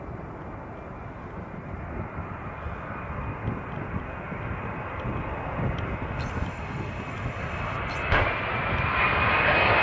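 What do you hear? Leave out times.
Airbus A300 freighter's twin jet engines at takeoff power: a distant low rumble.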